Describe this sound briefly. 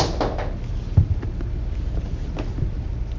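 Handling noise as a handbag and a shoe are lifted off and moved on a tabletop.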